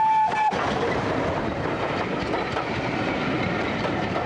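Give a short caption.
Schools class 4-4-0 steam locomotive 30925 Cheltenham approaching, steadily growing louder.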